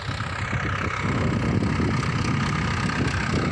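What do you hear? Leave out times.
Mahindra 475 DI tractor's four-cylinder diesel engine running steadily while it pulls a tined seed drill through the soil.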